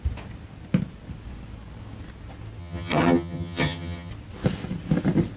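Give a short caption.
Small handling knocks on a wooden workbench as a pen is put down and a pair of scissors is picked up.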